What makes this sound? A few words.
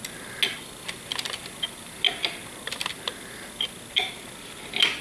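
wrench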